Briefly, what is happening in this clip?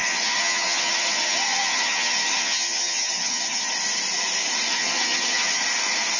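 Large band saw running and cutting through a log.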